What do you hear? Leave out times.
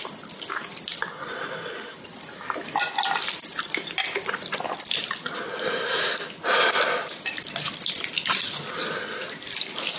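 Close-miked eating of spicy ramen noodles: wet chewing and smacking clicks.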